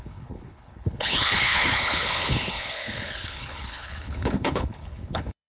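Angle grinder switched on about a second in, running at speed with a loud whine, then fading as it spins down; a few sharp clicks follow before the sound cuts off. Wind rumbles on the microphone before the grinder starts.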